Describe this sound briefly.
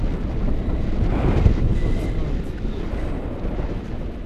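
Airflow of paraglider flight buffeting the camera's microphone: a loud, rumbling wind noise that swells and eases in gusts.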